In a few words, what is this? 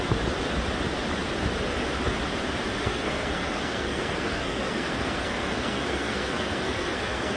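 stream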